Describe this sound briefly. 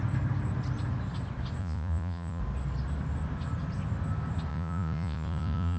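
Outdoor ambience: a steady low rumble, with a faint, fast, even high-pitched ticking running over it.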